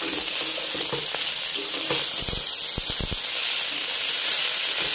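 Vegetables frying in hot oil in a pan, a steady sizzle, with a few soft low knocks about halfway through.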